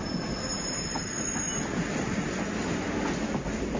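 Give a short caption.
Passenger train running at speed on the rails: a steady, loud rumble of wheels on track.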